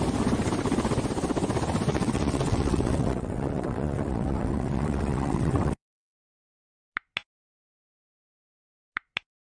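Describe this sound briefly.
Kamov Ka-52 attack helicopters' coaxial rotors and turbine engines running close by at takeoff and hover, a loud steady noise.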